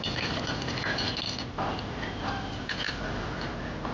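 Metal spatula clinking and scraping against an iron wok during stirring: a scatter of light clinks, with two sharper clanks in quick succession about two and a half seconds in.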